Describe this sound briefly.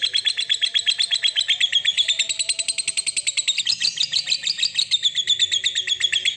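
Lovebird 'ngekek': one long, unbroken, very fast high-pitched chattering trill. It starts suddenly just after the opening and runs on without a pause.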